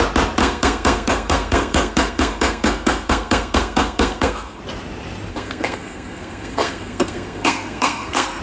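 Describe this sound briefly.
Hammer blows on steel being forged.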